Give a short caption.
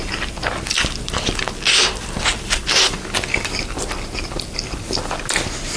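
Close-miked chewing of a mouthful of meatball sandwich on a toasted roll: irregular wet smacks and soft crunches, a few of them louder.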